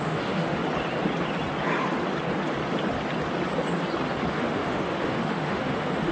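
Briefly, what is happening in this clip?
Shallow rocky stream running over stones: a gentle, steady rush of water that does not change.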